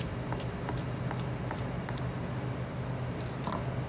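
Kitchen knife chopping green onions on a plastic cutting board: sharp knocks about two a second, thinning out and stopping a little past halfway. A steady low hum runs underneath.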